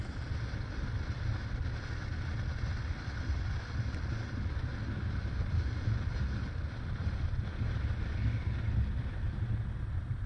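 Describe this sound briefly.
Yamaha Ténéré adventure motorcycle being ridden at steady road speed: a continuous low engine drone under an even rush of wind on the microphone.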